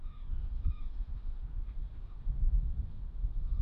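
Outdoor ambience: a rumbling low wind noise throughout, with a few short honking bird calls in the first second and fainter calls later on.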